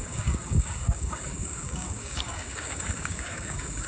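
Steady high-pitched insect drone outdoors, with a few low thumps in the first second or so.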